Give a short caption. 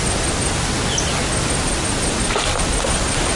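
Steady outdoor background noise with a faint, high, pulsing tone.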